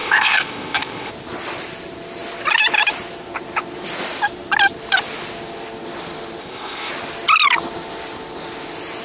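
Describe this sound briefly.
Birds calling.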